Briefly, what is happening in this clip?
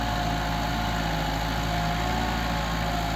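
Massey Ferguson 375 tractor's four-cylinder diesel engine running under load while its front blade pushes soil.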